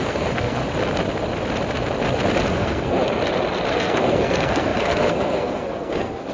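Wind rushing over the microphone of a vehicle-mounted camera, mixed with road and engine noise from the moving vehicle. The noise fades over the last second or two.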